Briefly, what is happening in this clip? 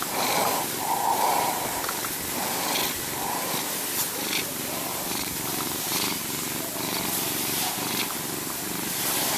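Domestic cat purring close to the microphone while being stroked.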